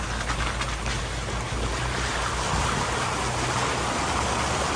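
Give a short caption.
Off-road vehicle driving on a wet, muddy trail in the rain: a low engine hum under a steady hiss of rain and wet tyres.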